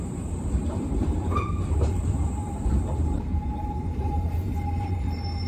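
City tram passing close by on street rails: a steady low rumble of wheels on the track, with a thin steady squeal that sets in about half a second in and holds.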